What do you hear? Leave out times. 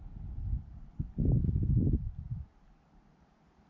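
Near-quiet open countryside: a faint steady background with a few faint ticks.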